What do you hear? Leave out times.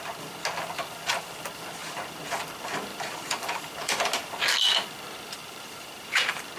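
Scattered light clicks and knocks of a T-handle hex key turning a screw out of a 3D-printed plastic coupling and the coupling parts being lifted apart.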